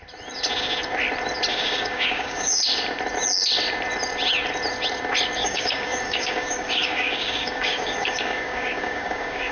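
Common starling singing: a busy run of varied high whistles, down-slurred notes and clicks, thinning out near the end, over a faint steady hum.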